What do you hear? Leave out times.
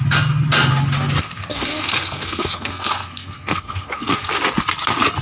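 Cardboard carton being pulled open and its plastic packaging handled: a run of crackling and rustling.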